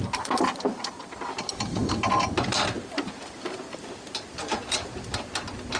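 Scattered light clicks and knocks as a solar panel's frame is handled and set down onto its roof mounting rails.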